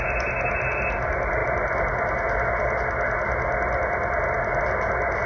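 Web SDR receiver audio tuned to the 26.750 MHz paging channel: steady radio static hiss with a flat top end, as from a receiver's audio passband. The passband edge narrows slightly about half a second in, and a brief louder patch comes at the very end.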